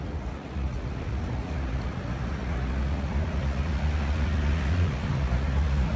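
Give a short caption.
Busy city street traffic, with a bus engine passing close.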